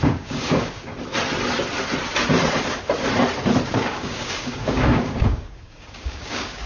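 Plastic shopping bag rustling and packages knocking as groceries are packed into a pull-out refrigerator drawer, with a heavy thump about five and a half seconds in as the drawer is shut.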